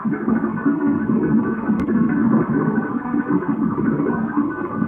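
Steady low background room noise with a faint hum, and one faint click a little under two seconds in.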